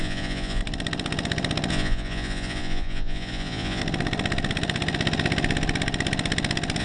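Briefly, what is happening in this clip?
Single-cylinder diesel engine of a two-wheel walking tractor running hard under load, a fast steady chugging as it hauls a loaded trailer through deep mud.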